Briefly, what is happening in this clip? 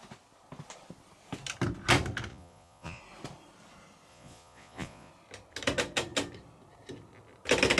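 Clicks and knocks of washing machine controls being set: push buttons pressed in and programme dials turned, in scattered clusters with short quiet gaps between them.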